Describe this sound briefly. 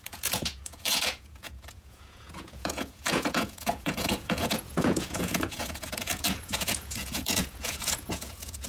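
Gloved hands brushing, rubbing and prying at an old wooden gramophone case, making irregular scraping and tearing noises in short strokes with brief pauses.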